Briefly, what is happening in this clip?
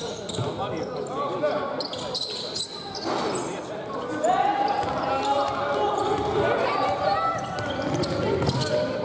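Basketball being dribbled, with repeated ball bounces and short high squeaks of sneakers on a hall floor during play, under players and coaches shouting calls.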